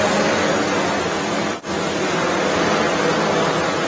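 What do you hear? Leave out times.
Several small quadrotors' propellers whirring steadily, a mix of many overlapping tones in a steady hiss.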